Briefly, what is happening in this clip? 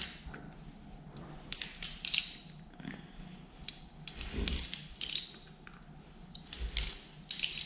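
Small metal parts clinking and a plastic chainsaw sprocket cover knocked about while dried sawdust is picked out of it.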